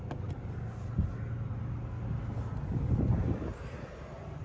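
Wind buffeting the microphone over a steady low engine rumble at an open truck cab door, gusting stronger past the middle; a single low knock about a second in.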